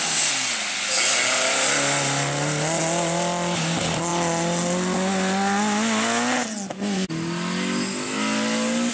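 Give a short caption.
Racing car engines revving hard through a cone slalom, the pitch climbing and dropping again and again with gear changes and braking for the turns.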